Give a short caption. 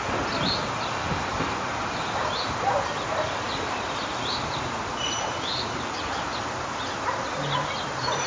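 Small birds chirping and calling over a steady outdoor background noise.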